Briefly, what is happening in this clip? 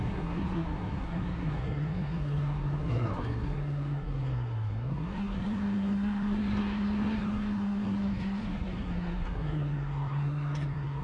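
Engine of a stripped-out VW Polo 6N1 track car heard from inside its bare cabin under hard driving.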